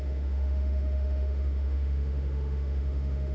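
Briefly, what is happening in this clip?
5-ton forklift's engine running steadily as the truck drives slowly under a heavy load of about 2 tonnes: a deep, steady rumble with a faint steady whine above it.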